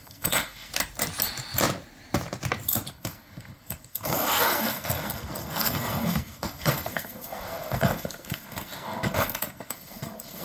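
Metal zipper pulls clicking and jangling as they are freed from the Heys Tekno carry-on suitcase's combination lock. About four seconds in, the suitcase zipper is run open with a rough rasping sound lasting a few seconds, followed by knocks as the hard shell is handled open.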